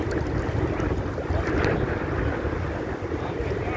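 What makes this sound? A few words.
wind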